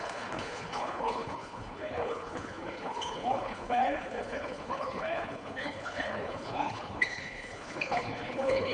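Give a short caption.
Indoor hall football match: the ball is kicked and bounces on the hard hall floor with sharp knocks, under continual shouting and calling from players and spectators that echoes in the large hall.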